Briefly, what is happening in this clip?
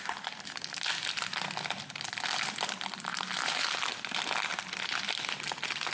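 Thin clear plastic wrapper crinkling as it is handled by hand and torn open.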